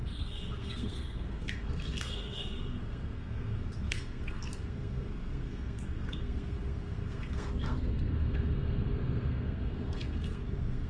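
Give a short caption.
Water splashing and dripping in a plastic tub as a baby monkey is bathed, with hands scooping water over it in scattered small splashes.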